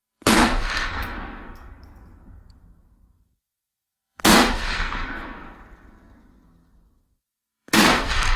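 Three single rifle shots, about three and a half to four seconds apart, each a sharp report followed by a long rolling echo that fades away over two to three seconds.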